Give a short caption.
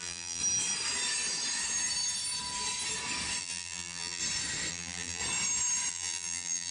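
Freight cars of a CN freight train rolling steadily past: wheels rumbling on the rails, with many high-pitched steel wheel squeals held over the top.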